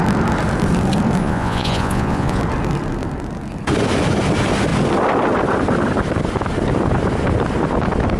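Engine and road noise inside a moving car's cabin; about four seconds in it cuts to louder wind buffeting the microphone as the car drives, with rough crackling gusts.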